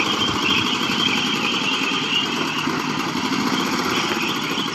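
8 hp single-cylinder snow blower engine on a homemade motorized bike, running steadily under way through a Thrush Turbo car muffler and a small-engine muffler; the exhaust is pretty quiet.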